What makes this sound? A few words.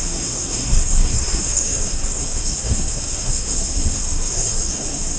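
deer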